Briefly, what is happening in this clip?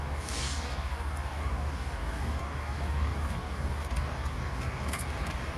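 BNSF diesel locomotives leading a freight train approach, their engines running with a steady low rumble.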